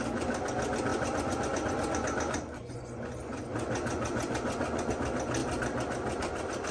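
Electric domestic sewing machine stitching a straight seam through interfaced cotton fabric, running at a steady rapid stitch rate. It eases off briefly about two and a half seconds in, runs again, and stops just before the end.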